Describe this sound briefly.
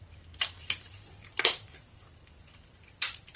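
Irregular sharp clicks and knocks as a Crosman 1377 air pistol is handled, its metal and plastic parts clacking together and against the workbench.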